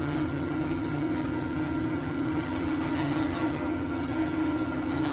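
Milling machine (TOS FNK25A) running steadily with an even hum, no cut being taken. Short high chirps come and go over it.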